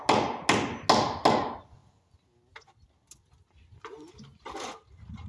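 Hammer blows on a wooden window frame: six sharp strikes in quick succession, about two and a half a second, then a few lighter knocks and taps.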